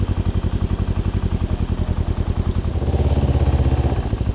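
Motorcycle engine running at low revs with an even, fast pulsing beat, swelling a little louder for about a second near the end.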